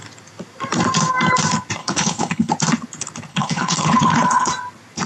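Rapid typing on a computer keyboard, with a cat meowing twice over it, about half a second in and again around three and a half seconds in.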